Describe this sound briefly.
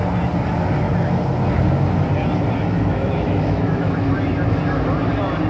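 A field of 410 sprint cars, with 410-cubic-inch V8 engines, racing at full throttle on a dirt oval just after the green flag.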